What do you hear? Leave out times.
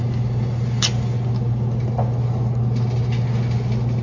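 A red potato being cut in half by hand with a kitchen knife over a steady low hum.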